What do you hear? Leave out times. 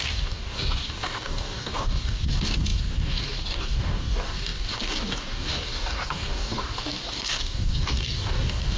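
Kayak paddling: the double-bladed paddle dips in at a steady stroke rhythm.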